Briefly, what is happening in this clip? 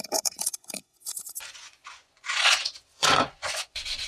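Irregular rustling and scraping as a C-clamp is fitted over a bayonet blade in a bench vise and sheets of sandpaper are crinkled and rubbed.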